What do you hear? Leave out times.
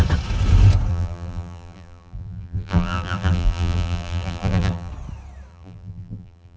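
Starter cranking the Jeep Cherokee XJ's Renix 4.6-litre inline-six in three bursts without it catching, after a steady hum in the first moment. The owner takes it to need a little gas to start.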